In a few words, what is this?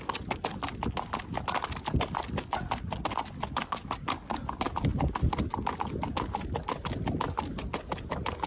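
horse hooves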